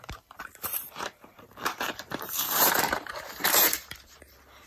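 Paper and cardboard toy packaging being torn open and crinkled by hand: scattered small crackles, with two louder tearing rips about halfway through and shortly after.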